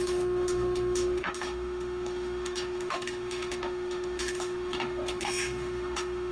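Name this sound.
hum, cutlery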